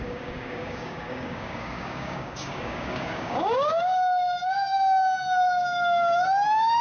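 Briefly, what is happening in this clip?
Fire rescue truck departing: engine and road noise.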